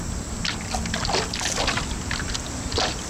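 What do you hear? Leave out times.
Water slapping and splashing against the hull of a small sailboat under way, in many short irregular strokes.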